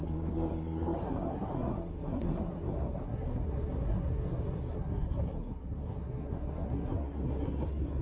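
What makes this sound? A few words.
motorcycle engine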